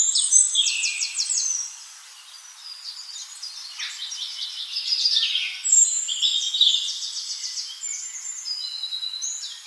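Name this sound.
songbird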